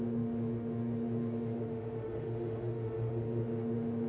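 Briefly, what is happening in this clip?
Federal hydraulic elevator running upward, its hydraulic pump motor a steady low hum with a few held tones, heard from inside the car.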